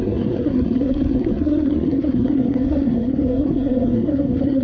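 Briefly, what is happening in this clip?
Moto Guzzi V7's air-cooled transverse V-twin running at a steady pace while the bike is ridden, its engine note even with no big revs, over a low rumble of wind and road noise.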